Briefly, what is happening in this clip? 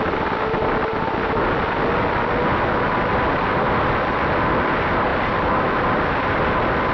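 Electric motor and propeller of a Finwing Traveler RC plane heard from its onboard camera in flight: a steady whine over loud wind rush.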